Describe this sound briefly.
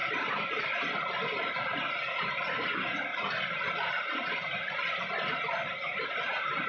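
A paintbrush swishing and scrubbing against wooden furniture as paint is brushed on, in quick irregular strokes.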